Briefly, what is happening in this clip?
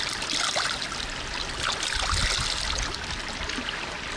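A stream flowing steadily.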